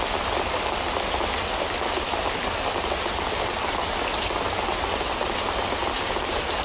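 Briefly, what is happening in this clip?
Steady rain falling, a dense even patter of many small drops without let-up.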